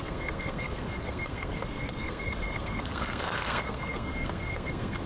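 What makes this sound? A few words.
bird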